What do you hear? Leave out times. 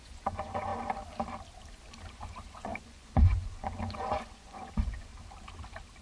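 Kayak paddle strokes in calm water.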